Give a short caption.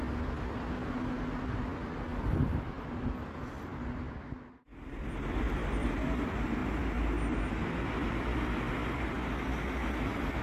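Road traffic: cars and a city bus driving along the street, with a steady engine hum.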